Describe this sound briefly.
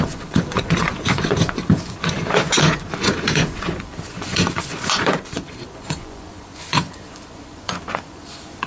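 Rusty steel parts of a manual chain hoist being handled and taken apart by hand: irregular metal clinks, scrapes and rattles.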